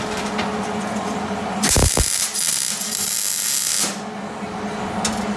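Welder laying tack welds on a sheet-metal panel: a short burst of crackling hiss about two seconds in, then a longer one lasting about a second and a half, over a steady low hum.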